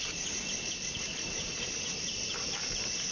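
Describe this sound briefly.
Crickets and other night insects trilling together: one high, continuous trill and a lower one that pulses rapidly and evenly. A few faint knocks come through now and then.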